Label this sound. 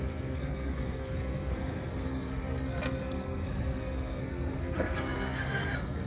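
cordless drill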